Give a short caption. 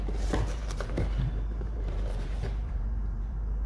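Cardboard shoebox and a paper size label being handled.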